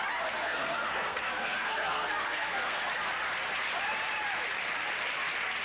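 Studio audience laughing and applauding in a steady, sustained wave, with a few individual laughs rising above it.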